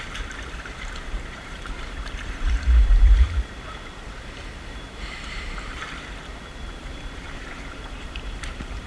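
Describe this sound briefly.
Creek water lapping and trickling around a plastic kayak as it drifts.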